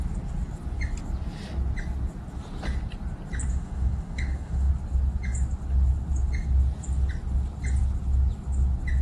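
A small bird giving short, high chirps, about one every half second to a second, over a steady low rumble.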